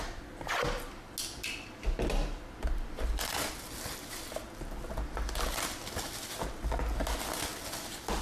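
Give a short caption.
Cardboard trading-card boxes handled and clear shrink-wrap plastic crinkling and tearing as the boxes are unwrapped.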